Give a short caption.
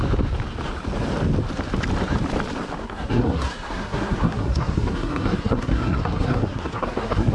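Mountain bike riding a forest dirt singletrack, heard from a camera on the rider: wind rushing over the microphone with heavy low rumble, tyres rolling over dirt and roots, and frequent short rattles and knocks from the bike.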